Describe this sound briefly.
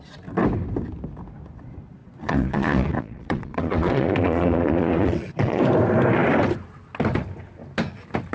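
Skateboard wheels rolling across a concrete miniramp in three long runs, broken by sharp clacks of the board's tail and trucks striking the ramp and coping.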